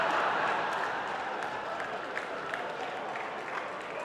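A large audience applauding and laughing, loudest at the start and slowly dying down.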